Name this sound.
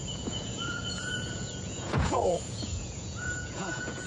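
kick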